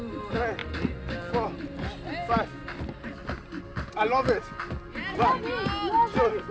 During afternoons in September, I found Hoersch Park in Dortmund peopled with community groups, young and old, doing their various exercises in the sports ground. This group caught my attention with an unfamiliar exercise of jumping on steps. A young sports man from Ghana called Thomas K Harry decided to dedicate his skills and experience to the well-being of the community free of charge.
you may also listen to an interview with Thomas and member of the group here:
Regierungsbezirk Arnsberg, Deutschland, 16 September 2020